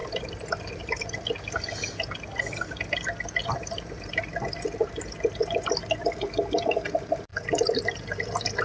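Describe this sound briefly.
Aquarium water trickling and bubbling steadily, a dense patter of small drips and splashes.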